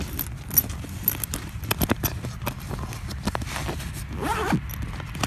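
Irregular clicks, knocks and scraping, with a brief sound sliding down in pitch about four and a half seconds in.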